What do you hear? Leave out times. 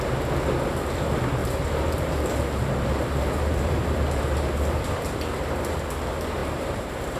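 Steady rain falling, with drops ticking close by, and low thunder rumbling.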